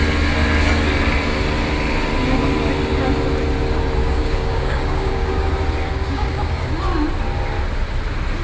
Ruìpíng Rd, Pingxi District, New Taipei City - Through the town's streets